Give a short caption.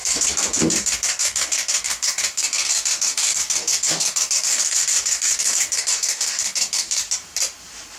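Wind-up toy chick's clockwork mechanism running.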